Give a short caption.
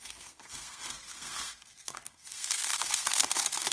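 Cheese puffs being crushed and crumbled in bare hands.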